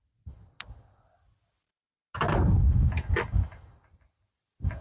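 Screwdriver working a terminal screw on an air-conditioner condenser's contactor: a few light clicks, then a louder clatter of knocks and scraping lasting about a second and a half midway, and a short knock near the end.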